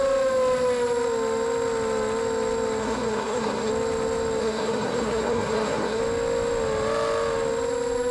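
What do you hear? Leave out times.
Motors and propellers of a 250-size racing quadcopter whining steadily, heard up close from the onboard action camera.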